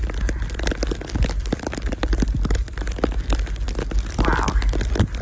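Footsteps crunching through deep fresh snow, an irregular run of short crunches, with wind buffeting the microphone as a low rumble underneath.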